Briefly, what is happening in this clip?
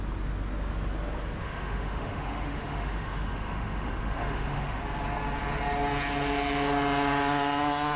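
Car engine idling with a low road rumble.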